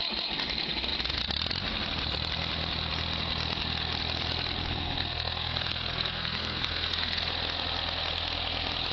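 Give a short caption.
Old Fiat crawler tractor's diesel engine running. It is uneven.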